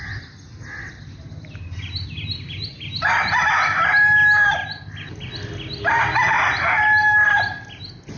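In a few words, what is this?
rooster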